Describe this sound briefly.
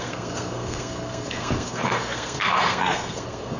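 Two Border Collie–Staffordshire terrier cross puppies at play, giving a string of short yips and barks.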